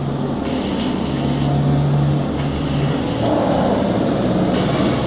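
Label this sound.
machinery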